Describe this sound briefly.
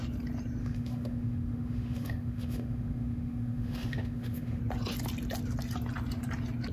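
Golden retriever eating small pieces of cooked chicken breast: irregular clicking and smacking of the jaws as she chews, in bunches.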